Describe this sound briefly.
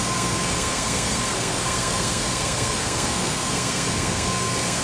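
Steady broad hiss with a low hum and a thin steady high tone, the background noise of an old broadcast recording, with one brief low thump just after it begins.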